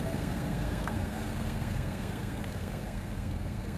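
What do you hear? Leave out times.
A boat's engine running with a steady low drone as it tows a beached boat off the shore by rope.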